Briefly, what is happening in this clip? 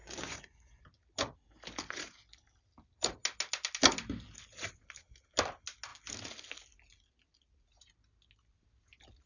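Thick slime being pressed, pulled and peeled out of a glass dish by hand, making sticky crackles, pops and squelches in irregular bursts, with quiet gaps between them.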